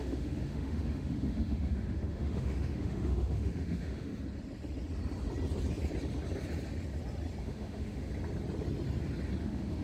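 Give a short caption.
Diesel freight locomotive's multi-tone air horn sounding for a grade crossing: one long blast.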